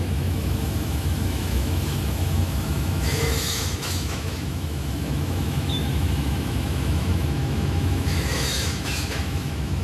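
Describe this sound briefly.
Workshop machinery for brass plumbing fittings running with a steady low hum.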